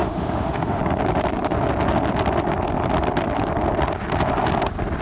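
Sea waves surging and breaking over rocks, churning and splashing, with strong wind buffeting the phone's microphone into a heavy rumble.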